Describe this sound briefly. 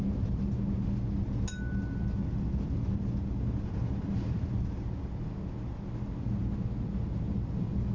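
Machinery inside the deck of the Silver Spade, a Bucyrus-Erie 1950-B electric stripping shovel, running as the upper works swing.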